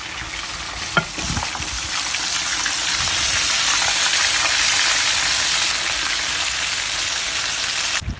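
Floured sosso fish frying in hot oil in a pan: a steady, loud sizzle. A sharp click comes about a second in, the sizzle swells soon after, and it stops abruptly near the end.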